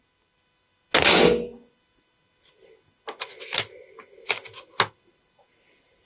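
One shot from a moderated PCP air rifle about half a second in: a sharp crack with a short fading tail. About two seconds later come a series of metallic clicks as the rifle's side lever is cycled to chamber the next pellet.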